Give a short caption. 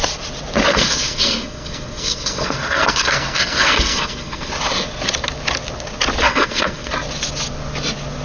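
Paper rustling, with sharp flicks as a folded instruction leaflet and a small manual are handled and their pages turned.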